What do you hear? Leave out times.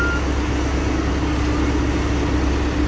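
Diesel engine of heavy logging equipment running steadily.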